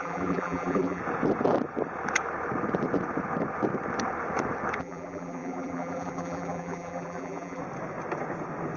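Truck driving: gusty wind buffeting the microphone over the vehicle noise, then an abrupt change about five seconds in to a steadier, quieter engine and road hum inside the cab.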